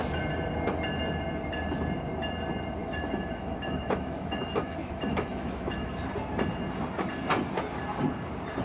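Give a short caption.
Diesel locomotive horn sounding short blasts, mostly in pairs.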